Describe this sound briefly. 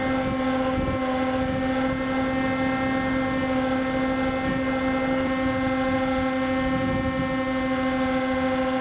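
RC plane's motor and propeller running at a steady cruise throttle, a constant hum that holds one pitch throughout. Wind buffets the onboard microphone in irregular gusts.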